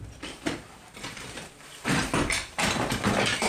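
Footsteps crunching and clattering over rubble and broken plaster debris. The footsteps start with a knock, stay sparse, then turn into a busy run of irregular crunches about one and a half seconds in.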